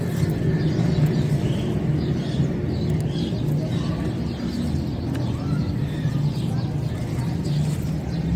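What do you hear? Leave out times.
Steady low rumble of outdoor background noise, with a few faint bird calls.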